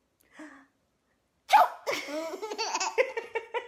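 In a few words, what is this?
baby laughter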